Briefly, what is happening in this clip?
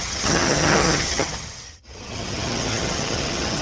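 Fire hose nozzle spraying a water jet, a steady hiss with a low rumble underneath.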